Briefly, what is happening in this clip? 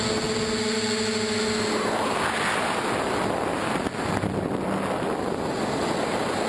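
Bluebird tricopter's motors and propellers running with a steady hum, heard from the camera mounted on the craft.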